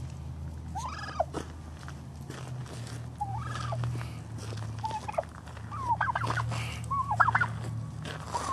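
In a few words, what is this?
turkey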